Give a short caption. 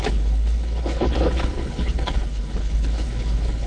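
Off-road vehicle running over rough ground: a steady low rumble from the engine and drivetrain, with scattered knocks and rattles.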